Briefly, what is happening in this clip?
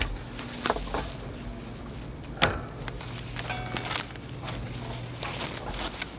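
Unpacking of a steel fire pit: plastic wrapping rustling and metal parts clicking as they are handled.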